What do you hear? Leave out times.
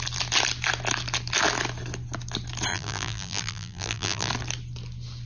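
Foil wrapper of an Upper Deck MVP hockey card pack being torn open and crinkled by hand.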